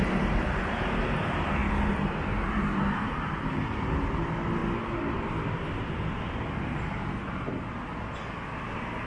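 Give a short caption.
City street traffic on a wide multi-lane avenue: cars passing with engine and tyre noise rising and fading. Late on, a louder, low-pitched vehicle passes close by.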